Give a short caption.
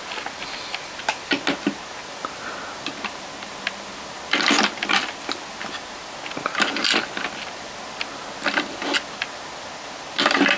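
Plastic handling noise close to the microphone.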